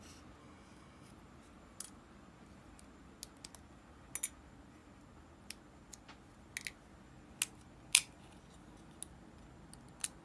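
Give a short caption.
Small metal parts of an Ambassadeur 5500C baitcasting reel clicking and clinking as the reel is taken apart by hand and the pieces are set into metal parts dishes.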